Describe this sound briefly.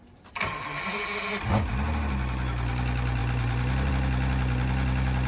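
A short beep.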